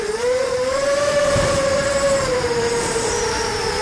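Brushless motors and propellers of an EMAX Storm racing quadcopter with 2204 motors on a 4S battery, heard through its onboard camera: a loud steady whine that dips in pitch briefly just after the start, then sags a little in the second half as the throttle eases.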